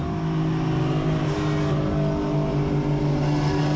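Infiniti G37's VQ-series V6 engine heard from inside the cabin, holding steady revs while cruising on the highway, over tyre and road noise.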